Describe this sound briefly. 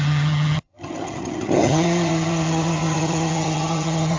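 Stihl MS 460 two-stroke chainsaw revving up to full throttle and cutting into a green jackfruit trunk, its engine note held steady under load.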